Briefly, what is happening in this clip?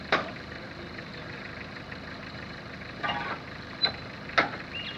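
Small birds chirping in three short bursts of quick, high chirps, over a steady background hiss.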